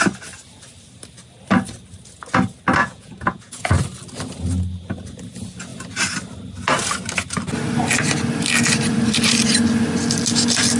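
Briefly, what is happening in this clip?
Kitchen prep sounds: scattered clicks and knocks of a knife and utensils on a wooden cutting board and pan.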